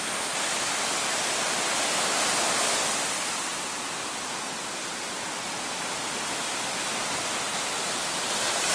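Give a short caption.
Ocean surf breaking and washing up a sandy beach: a continuous rush of water that swells and eases as each wave comes in.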